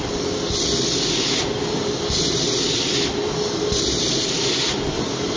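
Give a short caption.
Hot water extraction machine running: a steady motor hum under a loud hiss from the stainless upholstery tool drawn across the sofa fabric.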